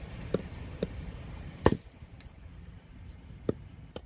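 A heavy cleaver-style chopper with an SK85 steel blade, the C.U.M.A. King Destructo, chopping into a thin green branch lying across a log: a series of about five or six uneven blows, the loudest about one and a half seconds in.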